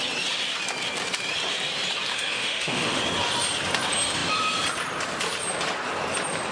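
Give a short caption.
Double-shaft metal shredder running, its cutter shafts tearing and crushing scrap sheet metal: a dense, continuous crunching and clattering.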